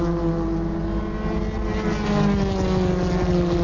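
Formula 3 racing car engines running at speed, the engine note falling slowly in pitch.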